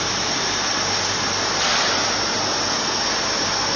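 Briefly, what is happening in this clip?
CMT FC2R 1000 mozzarella machine running: a steady mechanical noise with a constant high-pitched whine over a low hum.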